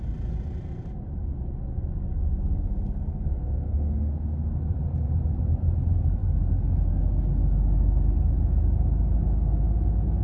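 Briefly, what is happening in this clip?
Scania Irizar Intercentury 10.32 bus under way, heard from inside the cabin.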